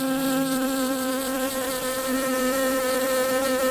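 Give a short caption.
Honeybees buzzing: a steady, slightly wavering insect hum.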